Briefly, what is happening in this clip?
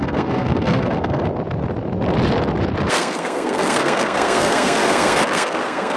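Wind buffeting the microphone and the rush of a speedboat running fast over open sea.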